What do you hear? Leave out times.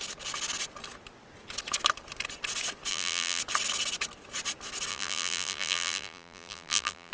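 Hand sanding of a wooden RC-plane elevon with a sandpaper block: repeated back-and-forth hissing strokes.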